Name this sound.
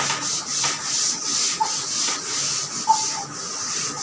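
chalkboard eraser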